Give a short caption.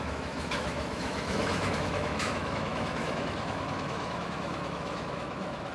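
An acoustic guitar's last chord dies away.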